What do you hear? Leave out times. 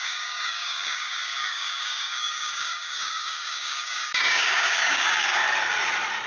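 Circular saw cutting a thin strip off the edge of a wooden boat repair plank.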